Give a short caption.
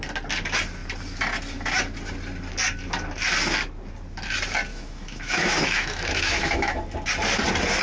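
Steel shovel scraping and scooping through a pile of sand and cement on a dirt floor.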